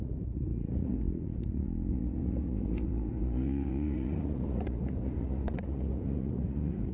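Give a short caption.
Honda 450 motocross bike's single-cylinder four-stroke engine under race load.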